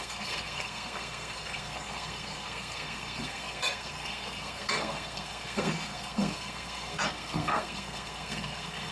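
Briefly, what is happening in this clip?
Vegetables sizzling in hot oil in a wok on a gas stove.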